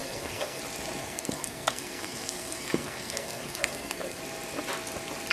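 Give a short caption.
Pork belly, kimchi and vegetables sizzling steadily on an electric smokeless grill plate, with a faint steady hum underneath and scattered sharp clicks of utensils.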